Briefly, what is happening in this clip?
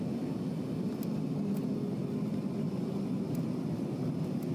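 Cabin noise of an MD-80's rear-mounted Pratt & Whitney JT8D jet engines as the airliner taxis after landing.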